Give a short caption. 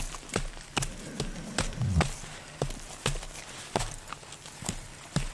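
A husky gnawing a frozen block of chicken-and-beef dog food.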